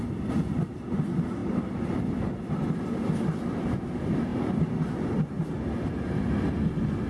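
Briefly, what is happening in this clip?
Freight train passing close.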